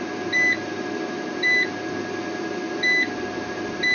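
Four short, high-pitched beeps about a second apart from the MPP Solar PIP1012MSE inverter's front-panel keypad, one for each press of its button as the display steps from page to page. A steady hum and a thin high whine run underneath.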